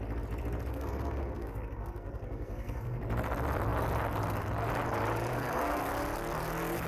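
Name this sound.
motorcycle engine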